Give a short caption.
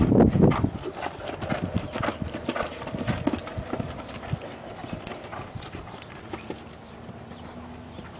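Hoofbeats of a horse cantering on sand arena footing, a steady run of dull thuds.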